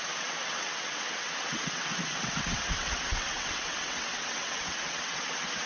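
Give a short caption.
Steady rush of splashing water from a large aquarium's filtration.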